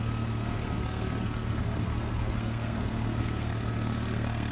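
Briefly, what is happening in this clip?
Tractor diesel engine running steadily as the tractor drives along a road, heard from the driver's seat: an even drone that does not rise or fall.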